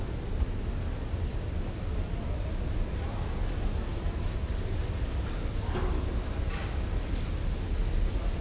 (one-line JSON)
{"title": "essen, willy brandt platz, passage", "date": "2011-06-09 22:22:00", "description": "The moving stairways down into a passage underneath the street - a short walk and up with a moving stairway again.\nProjekt - Klangpromenade Essen - topograpgic field recordings and social ambiences", "latitude": "51.45", "longitude": "7.01", "altitude": "89", "timezone": "Europe/Berlin"}